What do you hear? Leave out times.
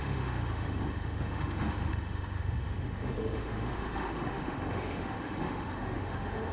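Motorcycle engine running at low speed as the bike rides over a rough, rocky dirt road, with a steady low rumble.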